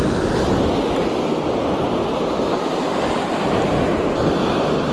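Surf breaking and washing through the shallows, a steady rushing of waves, with wind on the microphone.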